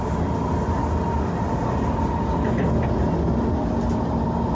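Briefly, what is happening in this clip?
SMRT C151 metro train running at speed on elevated track, heard from inside the car: a steady rumble of wheels on rail with a steady motor whine.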